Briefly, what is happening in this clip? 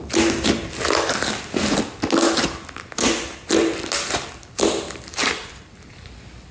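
Hands squeezing and kneading a thick, glossy metallic slime, making bursts of sticky crackling and popping.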